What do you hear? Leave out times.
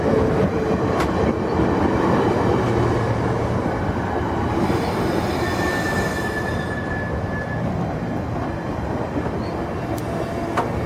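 VIA Rail passenger train arriving.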